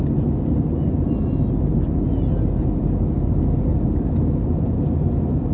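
Steady low rumble of an airliner's engines and rushing air, without rise or fall.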